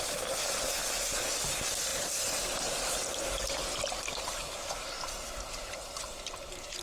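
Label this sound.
sizzling roux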